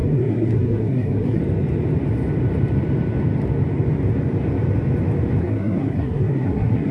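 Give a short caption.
Jet airliner cabin noise heard from a window seat beside the engine: a steady deep rumble of engines and airflow, with a faint high engine whine, as the plane makes its final approach and lands.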